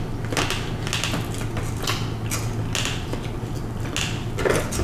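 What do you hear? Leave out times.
Close-miked eating sounds: scattered small wet clicks of chewing and handling of a fast-food container.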